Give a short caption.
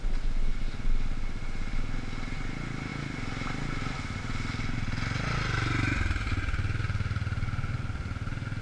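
Dual-sport dirt bikes riding one after another through a muddy trail section, each engine revving up and down as it passes, in several separate surges.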